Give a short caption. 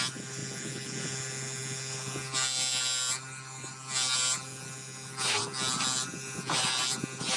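DeWalt bench grinder motor running with a steady hum, its wheel spinning. Metal parts are pressed against the wheel several times, each one a short burst of grinding.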